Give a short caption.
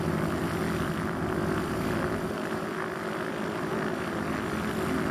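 Piston engines of light propeller aircraft running at low power on the taxiway.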